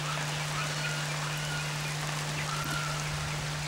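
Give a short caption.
Outdoor ambience: a steady hiss with a few short, high whistled calls from birds or frogs, over a steady low hum.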